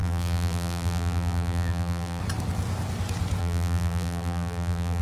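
Meat sizzling and charcoal crackling on a wire grill over a charcoal brazier, over a steady low hum, with a couple of sharp ticks about halfway through.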